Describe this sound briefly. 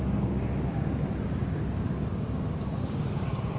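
A motor vehicle's engine hum over outdoor background noise, slowly fading away.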